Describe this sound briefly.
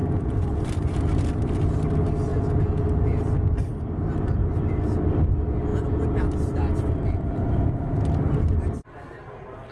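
Cabin noise inside a moving car.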